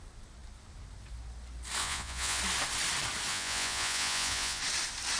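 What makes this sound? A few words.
leaves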